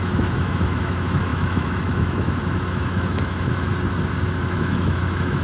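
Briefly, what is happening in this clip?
Heavy machinery engine running steadily at a constant speed, a low even hum that neither rises nor falls.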